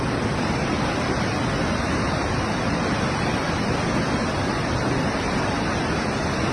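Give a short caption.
Waterfall pouring over rock into a plunge pool: a steady, even rush of falling water.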